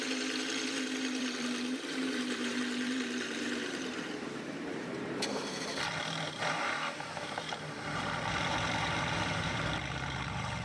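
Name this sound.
car engine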